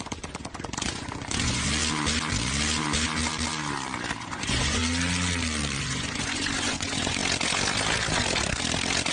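Small engine of a homemade vehicle built around a large spoked tractor-tyre wheel, running on the move. Its pitch rises and falls a few times in the middle, then it runs steadily.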